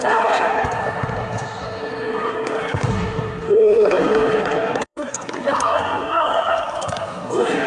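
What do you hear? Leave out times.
Live sound of an indoor futsal game: players' shouts and short squeaks on the court.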